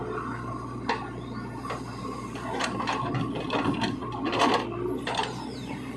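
JCB 3DX backhoe loader's diesel engine running steadily as the backhoe arm swings a loaded bucket over a tractor trolley. Its soil is dumped into the trolley with scattered knocks and rattles, loudest about two and a half to four and a half seconds in.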